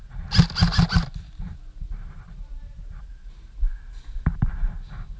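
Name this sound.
airsoft gun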